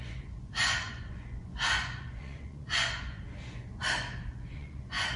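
A woman's forceful exhales, about once a second, each one timed with an arm reach of a rope-climb exercise in boat pose.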